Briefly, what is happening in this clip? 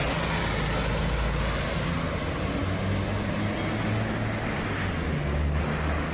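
Road traffic on a wet street: cars driving by.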